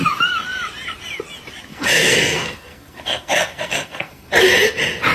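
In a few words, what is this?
laughter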